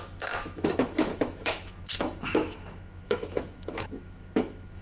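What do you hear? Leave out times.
Irregular clicks, taps and short rustles of hand tools and wiring being handled while a crimped wire joint is reworked.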